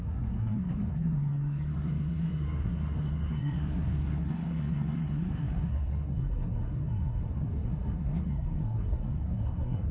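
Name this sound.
truck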